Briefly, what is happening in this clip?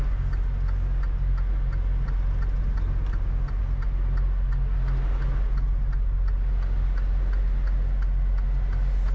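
Semi-truck diesel engine idling steadily, heard from inside the cab.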